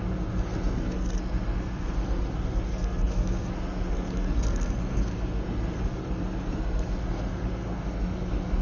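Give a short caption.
Steady engine hum and road rumble inside a car driving on a snow-covered street.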